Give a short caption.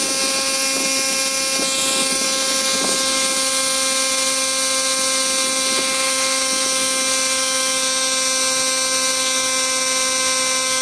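Ryobi cordless power inflator's compressor running steadily at a constant pitch, pumping air into a small turf tire to about 14 pounds of pressure.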